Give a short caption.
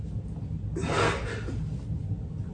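A man breathing hard in time with dumbbell curls.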